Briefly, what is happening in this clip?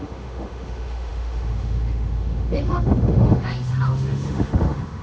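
Cabin noise of a 2020 Hyundai Veloster Turbo on the move: a steady low rumble of tyres and engine, with small knocks and rattles.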